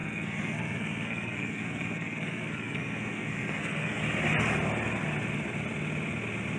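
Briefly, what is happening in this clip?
An engine running steadily at idle.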